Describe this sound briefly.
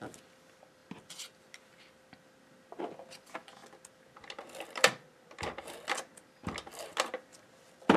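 Cardstock being handled by hand.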